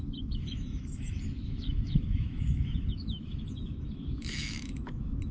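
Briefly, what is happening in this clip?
Spinning reel being cranked, its gears whirring.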